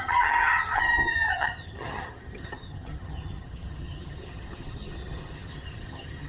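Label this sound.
rooster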